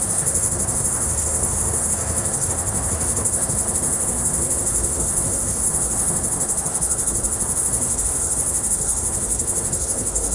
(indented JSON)
{
  "title": "Solesmeser Str., Bad Berka, Deutschland - Flight Over Biospace *Binaural",
  "date": "2021-08-05 20:48:00",
  "description": "*Binaural - best listening with headphones.\nThis recording chronicles sounds of nature typical of summer nights juxtaposed against anthrophony. Sounds in the left and right channels exhibit acoustic energies and rhythmical textures.\nIn the sound: Crickets, soft winds, car engine, wings and voice of an unknown bird.\nGear: Soundman OKM with XLR and Adapter, ZOOM F4 Field Recorder.",
  "latitude": "50.90",
  "longitude": "11.29",
  "altitude": "289",
  "timezone": "Europe/Berlin"
}